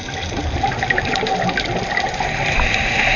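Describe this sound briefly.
Scuba regulator breathing heard underwater: several long rushing bursts of exhaled bubbles, with short hisses between them, over scattered sharp clicks.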